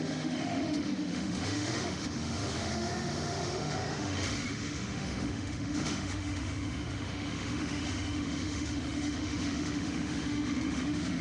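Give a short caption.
Dirt-track race car's engine heard from inside the car, loud throughout, its pitch rising and falling with the throttle in the first part.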